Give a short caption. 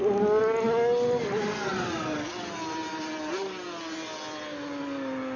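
500cc two-stroke Grand Prix racing motorcycle at high revs.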